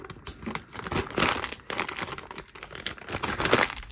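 Small plastic zip-lock bags crinkling irregularly as they are handled and squeezed down to push the air out.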